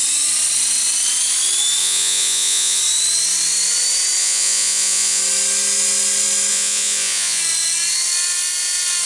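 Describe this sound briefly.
A 450-size RC helicopter's motor and drive gears whining as the rotor head spins, running on a freshly replaced swashplate that shows much less vibration.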